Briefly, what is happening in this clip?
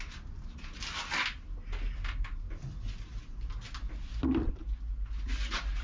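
Tomato plants' leaves and stems rustling as they are handled.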